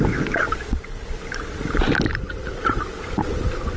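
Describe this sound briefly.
Muffled underwater sound picked up by a submerged camera: water gurgling and sloshing over a steady hum.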